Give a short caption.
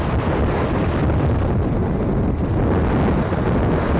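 Steady wind rumble on the microphone of a 50cc Arora moped riding at road speed, mixed with the moped's running and tyre noise.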